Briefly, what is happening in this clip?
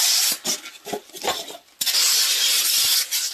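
Foam packing wrap being rubbed and pulled off a small object, rustling in two long stretches with a few light clicks and knocks of handling between them.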